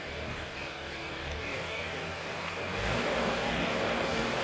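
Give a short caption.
Combilift four-way forklift's engine running.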